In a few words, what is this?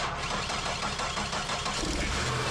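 car engine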